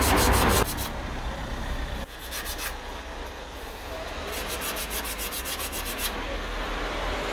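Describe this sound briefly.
Sandpaper rubbed by hand over a wooden chair in quick, even back-and-forth strokes, pausing briefly a few times.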